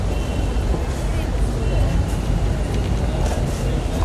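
Indistinct background voices over a steady low rumble of ambient noise.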